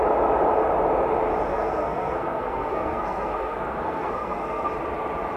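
A jet airliner's turbofan engines, a steady rushing noise with a high whine that drifts slightly lower in pitch as the sound slowly fades.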